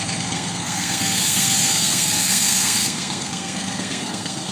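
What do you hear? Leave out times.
A long freight train's autorack cars rolling past, a steady rumble and clatter of steel wheels on rail that slowly fades.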